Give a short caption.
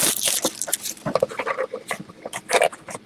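Hands handling a cardboard Panini Playbook trading-card box.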